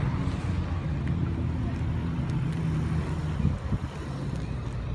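Car engine running close by, a steady low rumble that eases off about four seconds in.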